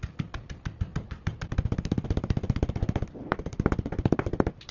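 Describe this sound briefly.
Chalk pieces crushed with a stone pestle in a stone mortar.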